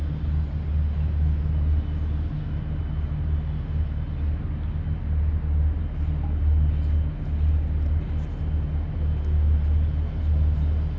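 A steady low rumble under a faint hiss, wavering in strength, with no distinct events.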